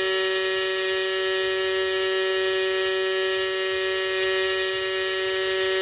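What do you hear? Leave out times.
Everlast 210EXT AC TIG welding arc on aluminum, set to the triangle waveform at an AC frequency of about 200 Hz: a steady, unbroken high-pitched buzz with many evenly spaced overtones.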